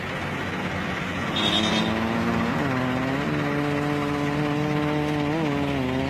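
Massey Ferguson 385 tractor's four-cylinder diesel engine working under load as it pulls a heavily laden sugarcane trailer. The engine note climbs about one and a half to two and a half seconds in and then holds steady, with slight rises and dips.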